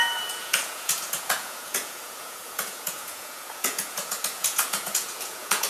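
Typing on a laptop keyboard: irregular runs of light key clicks, with a pause of about a second partway through. A short ringing chime sounds right at the start.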